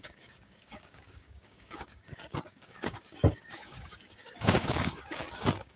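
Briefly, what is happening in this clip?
Eating sounds of rice and curry eaten by hand from a steel plate: fingers mixing rice and chewing, heard as scattered wet clicks and smacks.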